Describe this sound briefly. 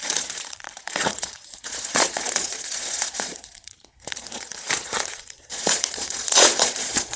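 Bubble wrap and plastic packaging crinkling and tearing as it is pulled apart by hand and cut open with a folding knife.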